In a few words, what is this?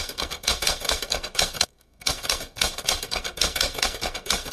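typewriter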